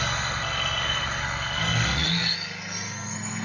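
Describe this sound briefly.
Ford 6.0 Powerstroke turbodiesel V8 with a 10-blade KC turbo, idling with an even low rumble.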